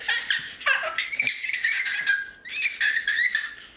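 A toddler laughing hard: a long run of high-pitched, rapidly pulsing laughs with short breaks.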